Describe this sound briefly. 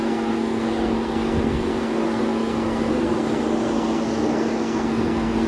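Water spray washer running with a steady motor hum while its jet hisses against a heavily dust-clogged air-condensing unit, the hiss swelling and fading as the spray sweeps back and forth.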